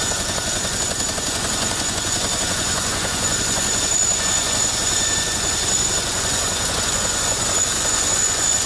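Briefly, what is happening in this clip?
Boeing CH-47 Chinook's twin Lycoming T55 turboshaft engines running steadily, with a constant high turbine whine over a low rumble.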